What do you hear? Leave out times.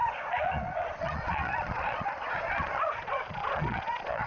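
A pack of boar-hunting dogs yelping and whining without let-up, many high-pitched voices overlapping.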